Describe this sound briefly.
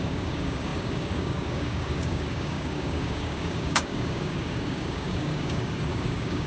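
Steady flight-deck noise of a Boeing 777 on final approach, a deep rush of airflow and engine noise.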